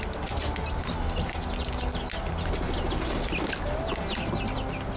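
Thin black plastic seedling cell tray crackling in short, irregular clicks as its cells are squeezed to ease the squash seedlings and their root balls out.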